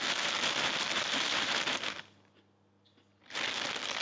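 Plastic packaging crinkling and rustling as a bagged packet of biscuits is handled. The crackle stops for about a second midway, then resumes.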